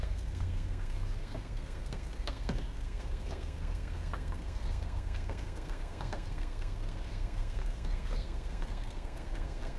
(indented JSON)
{
  "date": "2010-07-23 09:20:00",
  "description": "Bonaforth, leichter Sommerregen, unter dem Backhaus",
  "latitude": "51.40",
  "longitude": "9.63",
  "altitude": "134",
  "timezone": "Europe/Berlin"
}